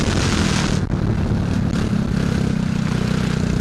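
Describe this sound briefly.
Racing kart engine running steadily at speed, heard from the onboard camera on the kart.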